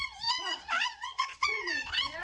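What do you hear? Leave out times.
A woman's high-pitched wailing voice.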